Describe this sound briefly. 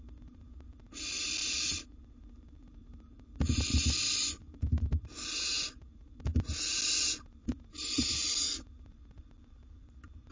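Barn owl nestlings giving their rasping hiss.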